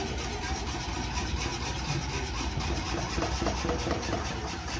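Wire balloon whisk scraping rapidly round an aluminium frying pan as it beats brown sauce powder into hot liquid, a quick, steady run of scraping strokes with the liquid sloshing. The fast whisking keeps the powder from forming lumps.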